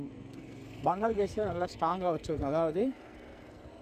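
Only speech: a man talking, with a drawn-out word at the start and a short phrase in the middle, over steady low background noise.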